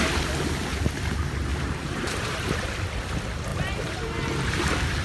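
Small waves washing gently onto a sandy shore, with a low wind rumble on the microphone. A single sharp tap sounds right at the start.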